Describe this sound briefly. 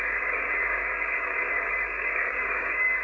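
Steady hiss of HF band noise from an Icom IC-751 shortwave receiver on an open channel with no station transmitting. The hiss is narrowed to the radio's voice passband and carries a faint steady whistle.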